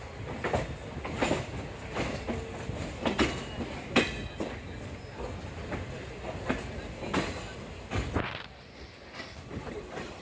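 ICF passenger coach wheels clacking over rail joints, with a steady low running rumble from the bogies. The clacks come irregularly, roughly one or two a second, and the sound grows quieter about eight and a half seconds in.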